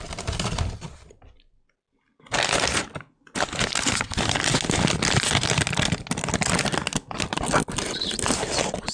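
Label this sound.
eating fries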